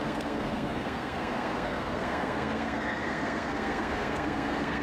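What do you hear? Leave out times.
Atlas Copco HB5800 hydraulic breaker on a CAT 330DL excavator hammering rock, a rapid, steady stream of blows.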